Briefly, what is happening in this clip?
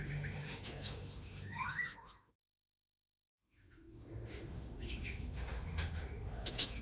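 Sunbirds chirping: runs of short, very high, sharp chirps with a few rising whistled notes among them.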